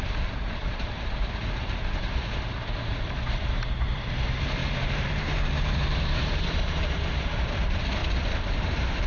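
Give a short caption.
Wind rushing over a bike-mounted camera's microphone, with tyre noise on rough asphalt, as a road bike rides at speed.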